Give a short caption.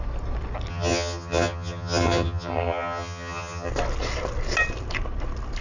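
A person slurping up mouthfuls of saucy buldak-style spicy instant noodles and chewing them, in repeated wet slurps with chewing between.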